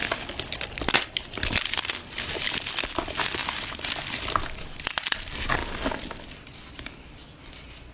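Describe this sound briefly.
Blocks of gym chalk squeezed and crushed by hand in loose chalk powder: dry, crunchy crumbling in repeated bouts.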